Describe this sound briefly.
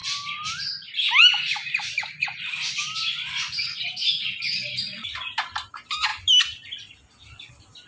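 Rose-ringed parakeet chirping, whistling and squawking in quick runs of short calls.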